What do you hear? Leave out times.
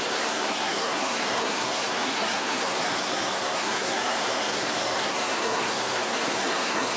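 Mountain stream cascading over granite boulders: a steady, loud rush of white water that never lets up.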